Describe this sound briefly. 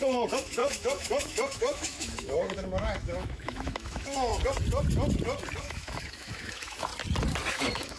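Indistinct speech, quieter than the talk around it: a voice in short, quickly repeated syllables.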